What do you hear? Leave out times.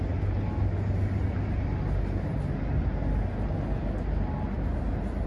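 Steady low rumble of city road traffic.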